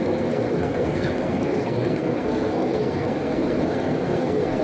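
Train running, a steady hum with no clear rhythm.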